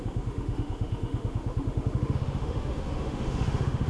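Motorcycle engine running at low road speed, heard from the saddle as a steady, rapid low pulsing, getting a little louder about two seconds in.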